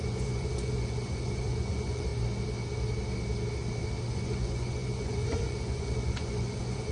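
Steady low machine hum with a faint, steady high-pitched whine. A few light plastic clicks come in the second half, the clearest just before the end, as bloodline tubing and clamps are handled.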